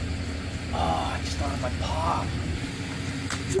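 A brief thud right at the start as a barefoot man lands a standing backflip on grass, over a steady low background hum. Faint, wavering high voice-like calls come about a second in, and near the end there is a loud voice whose pitch falls.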